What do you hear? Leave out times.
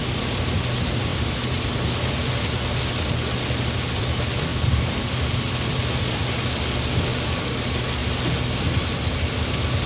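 Heavy rain falling on a car's roof and windscreen, heard from inside the cabin as a steady, loud hiss over the low hum of the engine and tyres.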